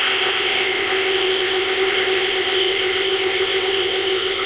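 Rock&Rocker 1500 W electric pressure washer running steadily while spraying soapy foam through its foam cannon: a steady motor-and-pump hum under the hiss of the spray.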